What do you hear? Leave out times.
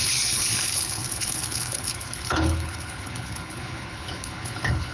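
Oil sizzling on a hot sizzler platter as it is brushed across the surface with a pastry brush.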